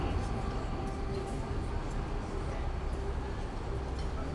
Spittelwiese/Landstraße, Linz - outside cafe ambience
at a cafe near the main road Landstrasse, people, trams, cars, outside cafe ambience
(Sony PCM D50, Primo EM172)